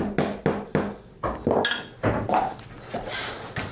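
Several quick wooden knocks in the first second or so: a mallet tapping the planing stop down into the workbench. Scattered softer knocks and a short hiss follow as the hand plane goes back onto the thin board.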